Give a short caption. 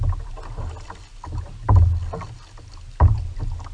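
Water slapping and sloshing against a plastic sit-on-top kayak's hull, heard from a camera mounted on the kayak, with uneven low rumbling and frequent sharp knocks and clicks as the boat rocks.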